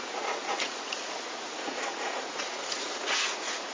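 Craft knife blade cutting slits into paper-covered chipboard on a cutting mat: faint scratchy strokes with a few light clicks, the loudest a brief scrape about three seconds in.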